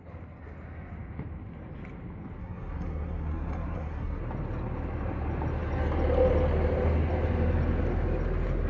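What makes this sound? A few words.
engine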